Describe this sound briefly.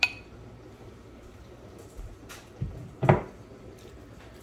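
Several separate sharp clinks and knocks of kitchenware against a nonstick frying pan.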